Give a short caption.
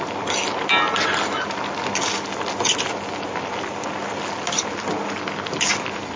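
Metal ladle stirring soupy curry in a metal wok, with faint scattered clinks and scrapes of metal on metal.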